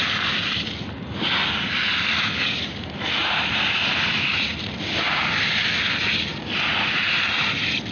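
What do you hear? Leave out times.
Damp crushed charcoal being squeezed and crumbled by hand.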